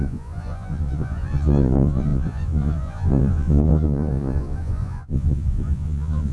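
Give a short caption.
A large flock of Canada geese honking, many overlapping calls at once without a break.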